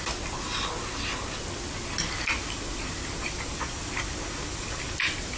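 A person quietly eating a mouthful of rice: three sharp, isolated clicks of mouth or fork over faint room noise, the loudest near the end.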